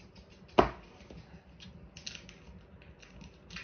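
Kitchen utensils and cookware being handled: one sharp knock about a second in, then scattered light clicks and taps.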